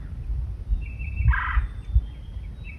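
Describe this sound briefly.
Wild turkeys gobbling.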